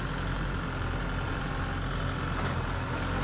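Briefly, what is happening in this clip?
Kubota MX5400 tractor's four-cylinder diesel engine running steadily while the tractor drags a box blade through crushed gravel.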